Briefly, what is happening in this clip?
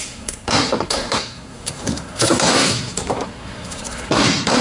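Metal clicks, clanks and scraping as a TH350 automatic transmission's clutch drum is taken apart by hand with a screwdriver, its snap ring and clutch plates knocking on the drum and the steel bench. Several short sharp knocks.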